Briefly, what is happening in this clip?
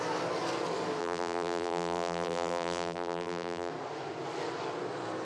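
Several race car engines running together around a track, a blend of engine notes whose pitches waver slightly without a break.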